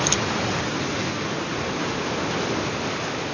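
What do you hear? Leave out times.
Sea surf rushing over rocks.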